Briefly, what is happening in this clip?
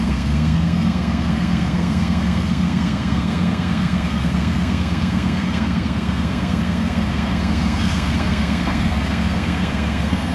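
Shantui crawler bulldozer's diesel engine working under load as the blade pushes a pile of soil.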